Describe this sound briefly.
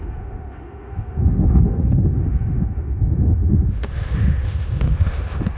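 Wind buffeting the microphone as a low, uneven rumble, with footsteps on grass and rock while walking uphill.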